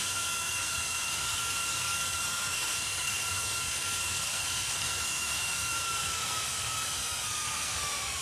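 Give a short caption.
Delta THA1248BE 120 mm 48 V high-speed fan spinning up from a standstill under PWM control. Its whine rises, overshoots and settles at a steady middle speed.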